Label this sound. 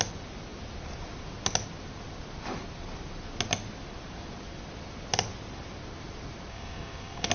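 computer mouse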